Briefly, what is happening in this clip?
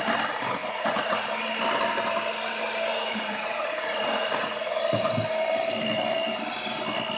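Electric hand mixer running steadily, its beaters whisking stiff egg whites in a stainless steel bowl as the yolks and sugar are beaten in.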